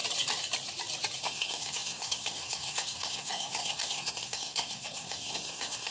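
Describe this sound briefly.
Wire balloon whisk beating instant coffee, sugar and hot water in a bowl: rapid, steady clicking of the wires against the bowl. The mixture is still thin and liquid, early in being whipped into dalgona coffee.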